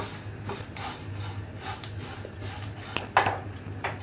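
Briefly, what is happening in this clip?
Sesame seeds dry-roasting in a non-stick kadhai, stirred and scraped continuously with a spatula, with many small irregular crackles as the seeds begin to pop: the sign that the roasting is well along.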